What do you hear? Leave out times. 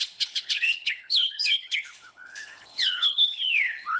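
White-rumped shama calling continuously: short rising and falling whistled notes broken up by bursts of rapid, harsh chattering. These are a female shama's calls of the kind used to stir a male to sing.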